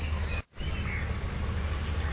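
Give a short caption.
Wooden ladle stirring and scooping thick cooked chana dal in an aluminium pot and pouring it into a bowl, with a few light knocks, over a steady low outdoor rumble.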